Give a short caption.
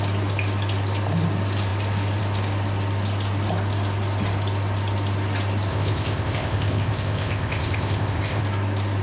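Kitchen knife slicing tomatoes on a wooden chopping board.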